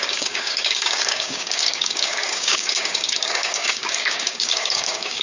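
Crackling, rustling handling noise from a finger rubbing and pressing over a phone's microphone: a steady rush dotted with many irregular clicks.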